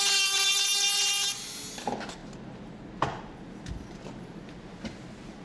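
Small electric screwdriver running with a steady whine as it backs screws out of a headlight projector lens unit. It cuts off about one and a half seconds in, followed by a few light clicks and knocks as the parts are handled.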